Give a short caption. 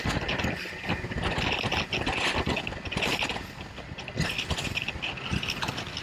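Rigid inflatable rescue boat running fast through choppy sea: a continuous rush of wind, water and spray, broken by many sharp knocks as the hull slams into the waves.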